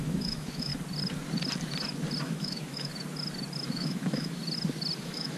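A cricket chirping steadily: short high chirps, mostly in pairs, about three a second, with faint scattered clicks beneath.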